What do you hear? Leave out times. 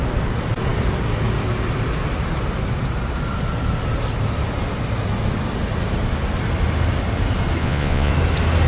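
Busy city road traffic.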